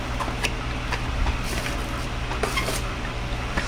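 Scattered light clicks and taps of plastic packaging being handled, over a steady low hum.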